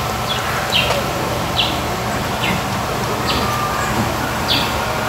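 A bird calling faintly over and over, a short high chirp that falls in pitch, about once a second.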